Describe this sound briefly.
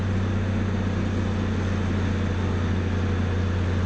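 Heavy diesel construction machinery running steadily with a low engine hum.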